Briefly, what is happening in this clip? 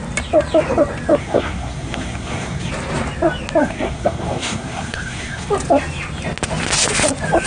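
A rooster and hens clucking softly in short clusters of three or four notes while they peck food from a metal bowl.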